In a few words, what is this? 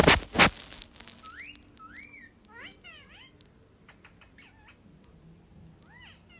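parakeet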